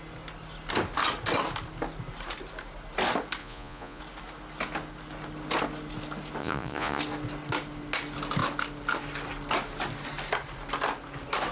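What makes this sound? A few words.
wooden gate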